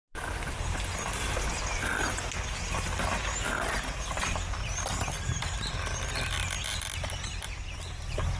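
Outdoor ambience: small birds chirping over a steady low rumble. It opens with a brief dropout, then a loud rumble that fades over about two seconds.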